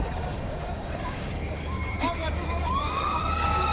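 Children's high-pitched shouts and calls, one long drawn-out call starting near the end, over a steady low hum.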